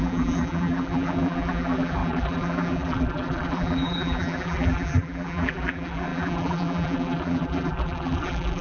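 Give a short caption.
Steady road traffic noise: a constant low rumble and hiss of passing vehicles.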